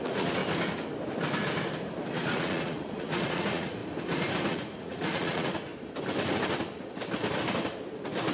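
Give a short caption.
Freight cars of a manifest train (tank cars, covered hoppers, gondolas) rolling past close by, their steel wheels clacking over the track in a steady, rapid rhythm.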